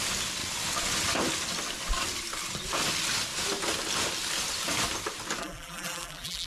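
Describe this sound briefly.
Lumps of charcoal tipped out of a woven plastic sack into a metal tray, rattling and clattering as they fall, with the sack rustling.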